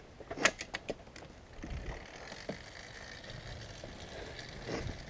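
Handling noise as dirt bikes are pushed through grass and dry brush: a few sharp cracks and knocks in the first second, then a low steady rumble.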